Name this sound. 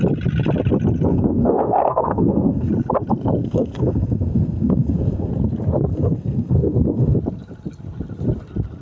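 wind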